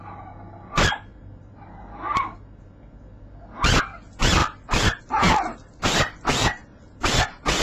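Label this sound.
dog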